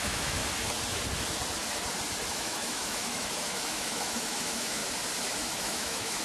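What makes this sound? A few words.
background noise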